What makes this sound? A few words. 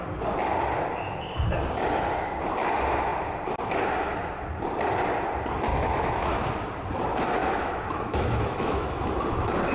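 squash ball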